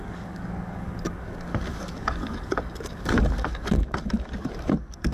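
Wind rumbling on the microphone, with scattered light clicks and a few louder knocks about halfway through as gear is handled in a plastic kayak. A faint steady hum runs under the first half.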